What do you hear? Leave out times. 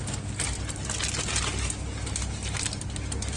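Irregular rustling, crinkling and light clattering handling noises over a steady low hum.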